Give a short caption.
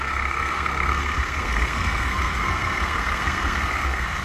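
270cc kart's single-cylinder four-stroke engine running through the corners of a lap.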